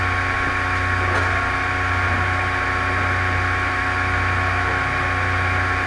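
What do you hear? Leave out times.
Steady electrical hum with hiss: several held tones over a band of noise, and a low hum that pulses slowly and evenly.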